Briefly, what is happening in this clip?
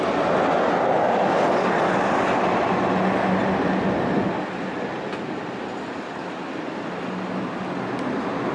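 Freight trains rolling by: steel wheels clattering over rail joints and the rumble of the cars, in several short passages that change abruptly.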